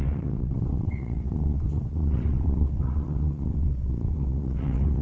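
Kitten purring, a steady low rumble with breathy swells that come and go, while it plays with a person's fingers.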